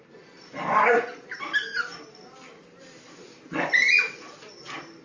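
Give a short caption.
Two dogs playing rough, a bull terrier and a small puppy, giving about four short bursts of yips and barks.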